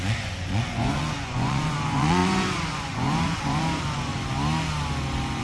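Two-stroke chainsaw revving up and down repeatedly, its pitch rising and falling about five times.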